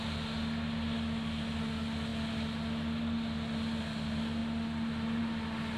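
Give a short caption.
Small narrow-gauge diesel locomotive engine running loud and steady at an even pitch as it hauls a train of peat wagons past.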